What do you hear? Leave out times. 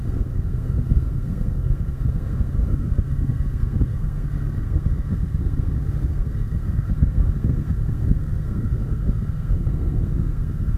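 Wind buffeting the microphone on a moving Kawasaki Versys 650, a steady low rumble, with the bike's parallel-twin engine running faintly underneath, its pitch drifting slightly with the throttle.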